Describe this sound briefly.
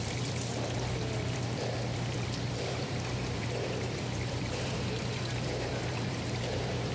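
Water pouring and splashing over a basket of live spoon worms in a seafood tank, with a steady low hum underneath.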